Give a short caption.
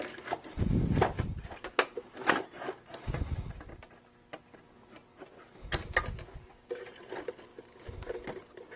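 Hands handling the circuit boards, wiring and metal chassis of an Osborne 1 computer: scattered clicks, rattles and knocks, with several dull thumps spread through.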